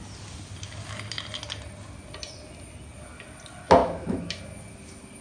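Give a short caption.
Soft rustles and small light clicks of fried onions, cashews and raisins being sprinkled by hand onto cooked rice.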